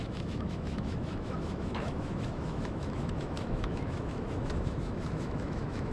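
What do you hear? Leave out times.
Flour being shaken through a plastic colander and rubbed by hand over a large metal tray: a steady rustling rasp with many fine ticks, over a low rumble.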